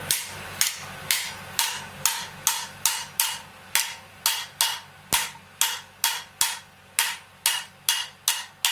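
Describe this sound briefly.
Hand hammer striking red-hot steel on an anvil.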